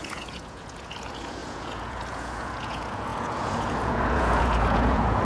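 Road traffic: a passing vehicle whose rumble swells to a peak about five seconds in and then fades. Underneath, a thin stream of water from a watering can splashes onto dry peat.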